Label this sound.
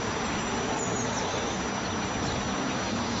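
bird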